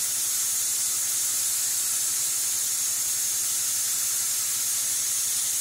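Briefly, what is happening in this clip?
Band sawmill running steadily, a loud, unbroken machine drone with a constant high whine.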